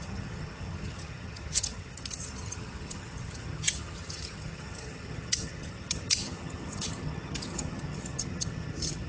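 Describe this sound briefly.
Small keys on a ring clinking and jingling against a transparent practice padlock as it is handled and turned in the hand: scattered, irregular light metallic clicks.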